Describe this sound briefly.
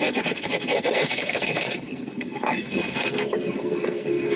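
Clothes being washed by hand: wet fabric scrubbed and rubbed in repeated uneven strokes.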